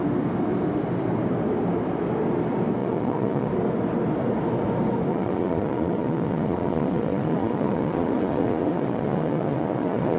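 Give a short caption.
MTR Island Line metro train running through an underground station behind the platform screen doors: a steady, loud rumble of wheels and motors that carries on throughout.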